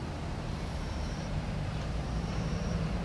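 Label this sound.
vehicle engine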